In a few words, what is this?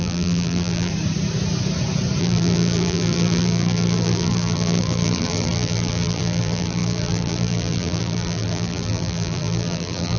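engine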